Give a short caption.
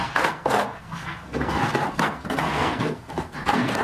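Steel plastering trowel scraping and slapping cement mortar, scooping it from a metal mortar tray and spreading it onto a brick wall, as a run of short, sharp scrapes.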